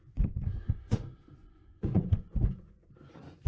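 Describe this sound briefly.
Camera handling noise as the camera is set down and adjusted close to the floor: four bursts of knocks, scrapes and rustling.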